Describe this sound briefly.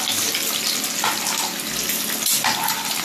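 An egg frying in oil in a nonstick frying pan: a steady sizzle with sharp pops of spattering oil at irregular moments, a few of them loud.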